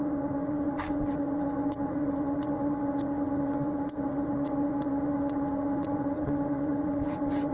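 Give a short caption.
Steady hum of the fans in a homemade fume extractor.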